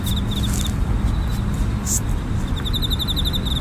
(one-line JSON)
{"title": "中国北京市海淀区树村路 - cicadas and birds", "date": "2020-09-20 13:06:00", "description": "sounds recorded from the park near my home in Beijing, China.", "latitude": "40.03", "longitude": "116.30", "altitude": "49", "timezone": "Asia/Shanghai"}